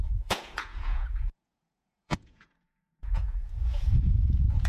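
A single shot from a single-shot .22 LR rifle about half a second in: one sharp crack with a short echo. A steady low rumble and a few small clicks follow.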